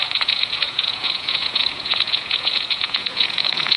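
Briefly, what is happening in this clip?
Sugar gliders making a continuous crackling chatter of fast, irregular clicks over a soft hiss, a sound the owner presents as a happy one.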